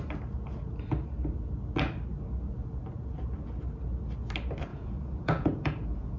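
Tarot cards being handled: a handful of short soft clicks and taps scattered through, over a low steady hum.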